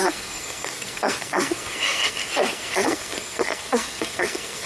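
Two-week-old Otterhound puppies squeaking while they nurse: an irregular run of short squeaks that slide in pitch, about three a second.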